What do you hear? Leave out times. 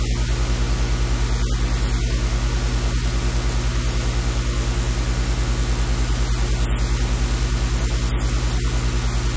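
Steady hiss with a low electrical hum, unchanging throughout; no other distinct sound stands out.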